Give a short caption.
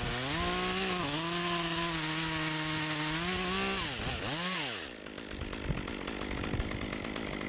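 Petrol chainsaw worked in repeated short bursts.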